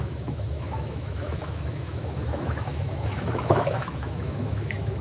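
Canoe paddle dipping and splashing in the water alongside the canoe, with a louder splash a little under three and a half seconds in, over a low steady rumble.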